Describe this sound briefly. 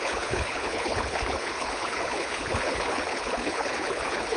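Shallow rocky stream cascading over boulders, a steady rush and splash of water.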